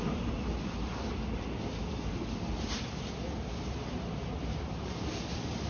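Busan urban railway train running, heard from inside the car: a steady low rumble with a rushing hiss over it.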